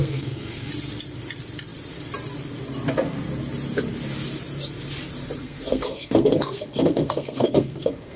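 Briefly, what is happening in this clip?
A duck egg frying in hot oil in a wok.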